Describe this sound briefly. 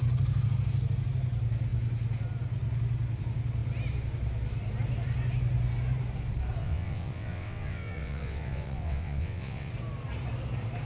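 Street traffic: a steady low engine rumble from motorbikes and a van idling and moving, with faint voices of passers-by.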